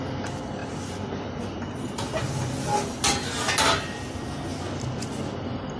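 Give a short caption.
Steel shovel blade clinking and knocking against a bench dial hardness tester as it is set on the anvil.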